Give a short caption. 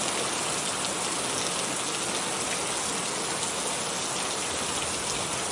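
Steady rain falling: an even, unbroken hiss of rain with a fine patter of drops that does not change in strength.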